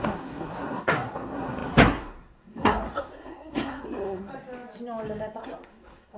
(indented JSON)
{
  "title": "L'Hocaille, Ottignies-Louvain-la-Neuve, Belgique - KAP Le Levant",
  "date": "2016-03-24 15:20:00",
  "description": "This is the continuation of the first recording, the workshop is beginning. As there's a lot of people, a few place (kots are small) and very friendly ambience, it's very noisy ! People begin to learn how to make bread.",
  "latitude": "50.67",
  "longitude": "4.61",
  "altitude": "125",
  "timezone": "Europe/Brussels"
}